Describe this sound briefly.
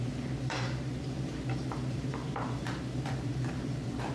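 Chef's knife chopping garlic cloves on a plastic cutting board: scattered single knife strikes.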